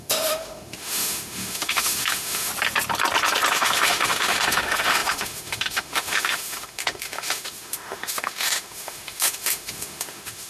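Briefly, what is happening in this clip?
A plastic food packet crinkling and rustling as it is handled.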